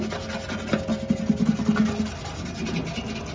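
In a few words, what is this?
air blow gun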